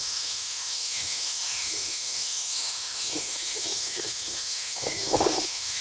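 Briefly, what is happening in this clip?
Compressed-air siphon spray gun hissing steadily as it sprays into a transmission clutch pack.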